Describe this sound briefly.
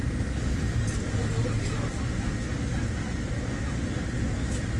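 Cabin noise inside a King Long XMQ6126G 12-metre city bus moving slowly in traffic: a steady low engine and road rumble, with a few short clicks and rattles.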